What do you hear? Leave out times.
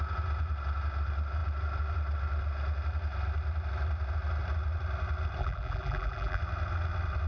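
Supermodified race car's big-block Chevrolet V8 running at speed around an oval, heard on board from the open cockpit.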